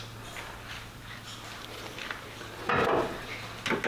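A low steady hum for the first three seconds or so. Then a short metallic clatter, with another sharp rattle near the end, as a car's metal hood prop rod is unclipped and stowed before the hood is lowered.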